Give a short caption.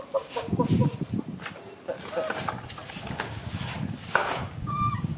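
Scattered, irregular short animal calls and small noises.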